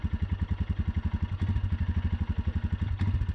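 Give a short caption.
Royal Enfield Scram 411's single-cylinder engine idling steadily.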